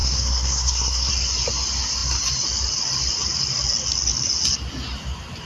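A cricket trilling steadily in a high pitch, faint, stopping suddenly about four and a half seconds in.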